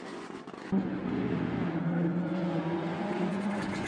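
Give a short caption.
Rally car engine at full stage pace, its pitch climbing and falling as it accelerates through the gears and lifts for corners.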